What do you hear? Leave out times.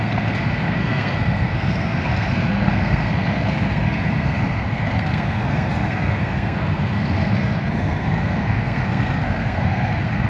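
Covered hopper cars of a grain train rolling past: a steady low rumble of steel wheels on the rails.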